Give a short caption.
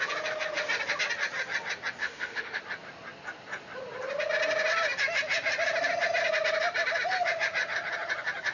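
A person imitating bird calls well enough to pass for a real bird.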